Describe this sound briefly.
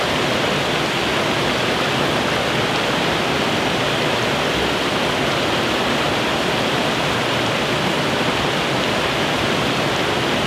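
Small creek rushing steadily over a snag of logs and sticks.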